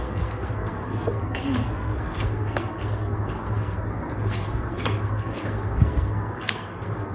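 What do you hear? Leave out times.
A deck of tarot cards being shuffled by hand and dealt out onto a cloth-covered table: a faint run of short, irregular card clicks and snaps over a low steady hum.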